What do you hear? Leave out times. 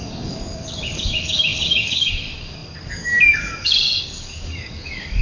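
Birds chirping: runs of short, quick notes, many sliding downward.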